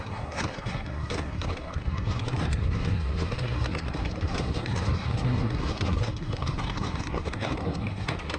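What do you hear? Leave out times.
Dirt bike being ridden.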